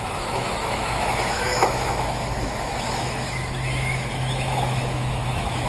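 Radio-controlled off-road model cars running on a dirt track in the distance, their motors faintly whining up and down over a steady low hum. A single sharp click about one and a half seconds in.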